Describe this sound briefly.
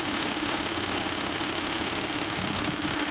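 Kia Opirus's 3.0-litre G6CT V6 idling, warmed up.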